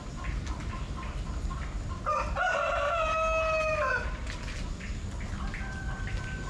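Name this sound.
rooster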